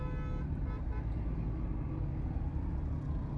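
A vehicle horn sounds steadily for about a second, then gives two or three short toots, over a steady low rumble of engines and road traffic.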